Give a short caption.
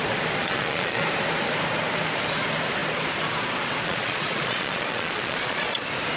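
Steady outdoor background noise, an even hiss like distant traffic or a crowd.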